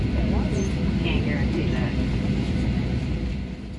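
Steady low rumble of an airliner cabin's air-conditioning and ventilation while the plane sits at the gate, under faint passenger chatter. The rumble eases near the end.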